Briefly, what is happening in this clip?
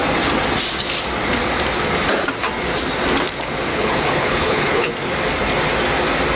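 Steady machine running noise, with scattered clicks and knocks as the opened Xsheen XH A3+ business card cutter's mechanism is handled.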